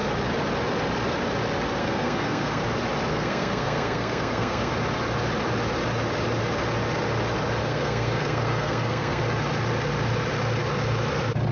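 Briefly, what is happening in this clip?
Bizon Z058 Rekord combine harvester running close by while harvesting rye: its six-cylinder diesel engine and threshing machinery make a loud, steady noise.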